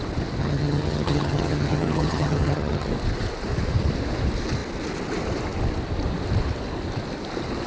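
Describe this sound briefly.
Rushing river rapids and water slapping against a plastic kayak hull, with wind buffeting the camera microphone in low rumbles.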